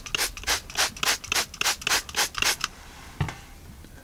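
Trigger spray bottle squirted rapidly, about four sprays a second, misting leak-check solution onto gas line fittings and a shutoff valve to check for gas leaks. The spraying stops a little past halfway, and a single dull knock follows.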